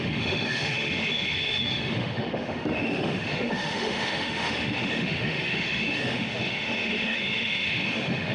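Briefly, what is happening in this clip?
Passenger express coaches rolling past as the train turns into a station loop line. The wheels give a high-pitched squeal that comes and goes, over a steady rumble and clatter of wheels on rail joints and points.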